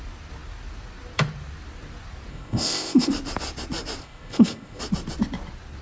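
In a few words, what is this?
breathing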